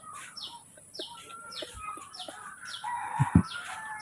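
Outdoor birdsong: a bird repeats short, falling chirps about twice a second, with fainter, longer held calls behind it. A few soft knocks come near the end.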